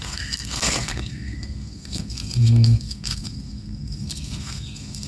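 Sparse crackles and snaps of dry forest leaf litter and twigs, a few sharp clicks spread through over a faint rustle. A short low voice sound from a person a little before the middle.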